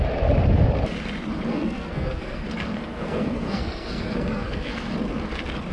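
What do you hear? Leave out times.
KTM Ultra Fire 27.5 mountain bike rattling and juddering over cobblestones.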